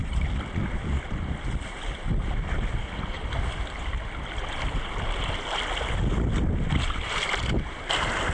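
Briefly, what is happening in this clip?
Wind buffeting the microphone over the steady rush and splash of river water around inner-tube rafts.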